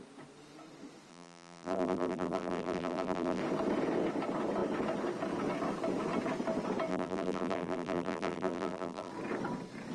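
Steam crane hissing steam: a loud, steady hiss with a faint steady tone in it starts suddenly about one and a half seconds in, after quieter background.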